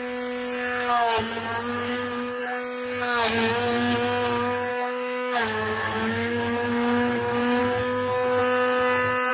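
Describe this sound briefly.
Hand (stick) blender's motor running with a steady whine as it purées fresh strawberries in a glass jug.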